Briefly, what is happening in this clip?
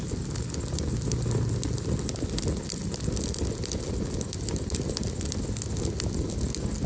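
A few light kitchen clicks and knocks.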